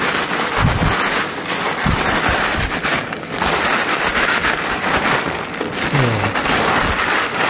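Clear plastic bag crinkling and rustling as hands squeeze and knead a crumbly bread and egg-yolk mixture inside it, with a few low thumps.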